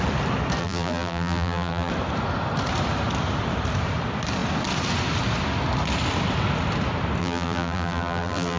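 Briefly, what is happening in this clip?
Volleyballs being struck by forearms and hands and bouncing on a hard sports-hall floor during passing drills.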